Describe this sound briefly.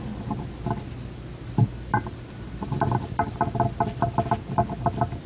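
Dwarf hamster gnawing a crunchy cheese chew made of wheat gluten, rice and corn: scattered crunches.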